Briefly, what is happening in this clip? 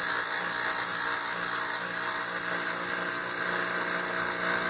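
DeWalt 20 V cordless impact driver driving a long lag bolt into stacked 2x4s, its impact mechanism hammering the bolt in steadily.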